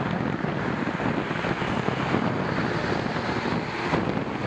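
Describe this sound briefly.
Wind rushing over the microphone of a camera on a moving bicycle, mixed with tyre and road-traffic noise.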